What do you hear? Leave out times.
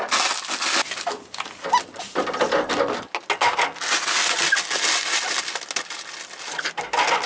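Plastic sacks and containers of old, hardened building supplies crinkling, scraping and knocking as they are lifted and shifted.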